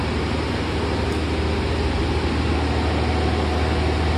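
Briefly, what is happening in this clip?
Yufuin no Mori diesel multiple unit pulling out, its diesel engines running with a steady low hum that grows louder as the train comes past.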